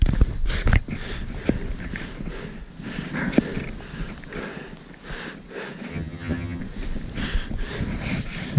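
A hiker breathing hard and audibly, about one breath every two seconds, close to the microphone. There are a few sharp knocks and crunches, the loudest about half a second in and near the end, from steps in snow and trekking poles.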